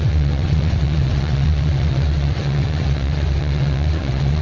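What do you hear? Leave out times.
Steady low rumble and hiss of an airliner's engines and airflow heard from inside the cabin.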